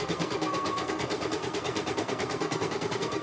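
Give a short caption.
CNY E900 portable computerized embroidery machine stitching a test run: a rapid, even clatter of needle strokes over a steady motor hum, with a tone that rises and falls slightly.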